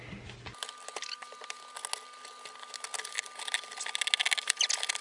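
Packing tape on a cardboard box being cut and peeled away: a quick run of small crackles and ticks that gets busier toward the end.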